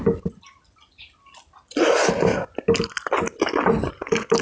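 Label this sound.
chewing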